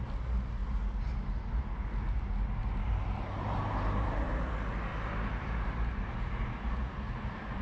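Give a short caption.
Wind buffeting the microphone of a bike-mounted camera while riding, a heavy steady low rumble, with road traffic passing now and then.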